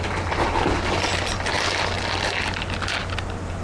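Clear plastic bag crinkling as it is handled, in a run of uneven rustles.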